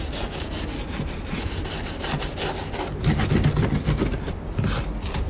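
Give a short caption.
Toothbrush bristles scrubbing the ribbed plastic cover of a semi-automatic washing machine: quick, irregular back-and-forth rasping strokes with scattered sharp clicks.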